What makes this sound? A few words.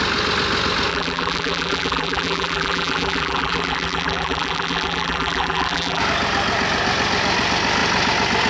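tractor engine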